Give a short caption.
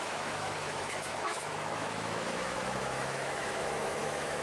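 Heavy rain pouring steadily on a wet road, with truck engines running underneath, their pitch shifting up and down.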